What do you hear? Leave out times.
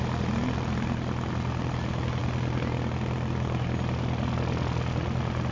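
Single-engine propeller airplane's engine running steadily, first distant in the air.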